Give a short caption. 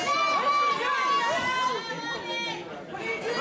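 Several voices of a small crowd shouting and calling out over one another.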